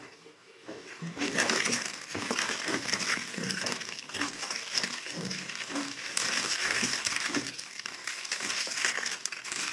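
Small live fish tipped from a metal bucket into a plastic basin of water, with continuous wet splashing and slapping as they land and thrash. It starts about one and a half seconds in.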